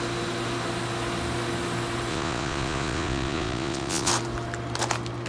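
Pool pump motor and filter equipment running with a steady electric hum. About four seconds in and near the end, a few crunching footsteps on gravel.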